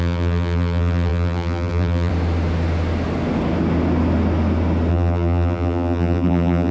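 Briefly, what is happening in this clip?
De Havilland Canada DHC-6 Twin Otter's Pratt & Whitney PT6A turboprop engines and propellers droning steadily, heard from inside the cabin in flight.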